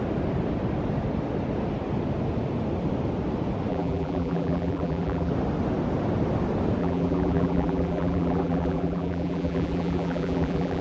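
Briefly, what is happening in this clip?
Steady wind buffeting the microphone over the wash of breaking ocean surf: a continuous, even hiss, heaviest in the low end, with no letup.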